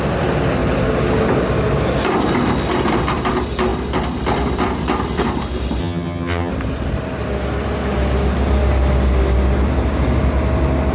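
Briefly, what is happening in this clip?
Shantui ME210 C-1 hydraulic excavator working: its diesel engine runs with a steady low drone and a whine that steps up and down in pitch.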